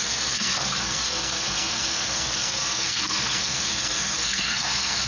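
Moen single-handle kitchen faucet running steadily, its stream of water splashing into a stainless steel sink.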